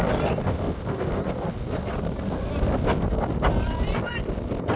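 Wind buffeting the microphone with a heavy, steady rumble, and faint distant voices calling out over it.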